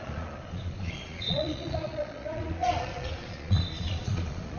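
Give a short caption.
A basketball bouncing on a hardwood court during live play, in a large echoing sports hall.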